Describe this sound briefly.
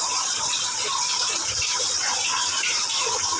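A steady, even hiss of water, with faint scattered clicks.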